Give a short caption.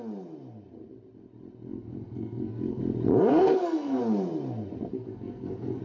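Kawasaki Z800's inline-four engine, stationary, revved through a Lextek OP1 aftermarket slip-on silencer.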